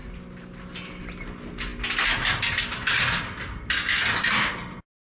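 Rattling and clinking of a metal-barred dog pen, in three bursts over the last few seconds, that cuts off suddenly.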